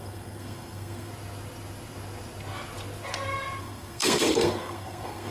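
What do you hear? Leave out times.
Steel ladle clinking against an aluminium pot and a plastic strainer while hot drink is ladled into a glass mug: a few sharp clinks.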